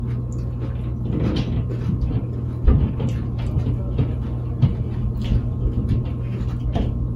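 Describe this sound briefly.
People chewing mouthfuls of loaded tortilla-chip nachos: faint, irregular crunches and wet mouth clicks scattered throughout, over a steady low hum.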